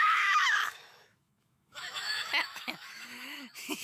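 A person's scream, loud and noisy, lasting about a second, then a short pause and quieter broken vocal sounds.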